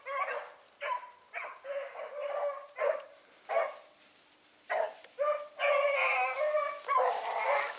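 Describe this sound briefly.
A pack of rabbit-hunting dogs barking and baying in a rapid run of short, overlapping barks: the dogs have jumped a rabbit and are running its scent.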